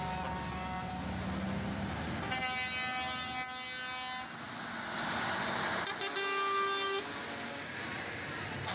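Truck air horns blasting as trucks drive past: a long blast of about two seconds starting about two and a half seconds in, a shorter one at a different pitch about six seconds in, and another near the end. A diesel engine rumbles beneath the first two seconds.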